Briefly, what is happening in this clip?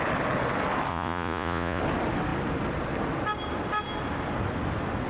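Busy city street traffic, cars and buses passing in a steady wash of engine and tyre noise.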